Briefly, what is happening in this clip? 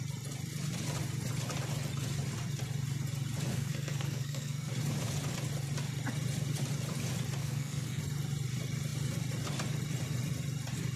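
Motorcycle engine running steadily while riding over a bumpy, rocky dirt road. There is a constant rushing noise and scattered knocks from the jolts.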